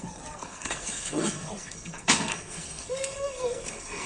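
Fresh bean pods being pressed by hand into a clay pot, with a sharp rustling crunch about two seconds in. A short animal call near the end.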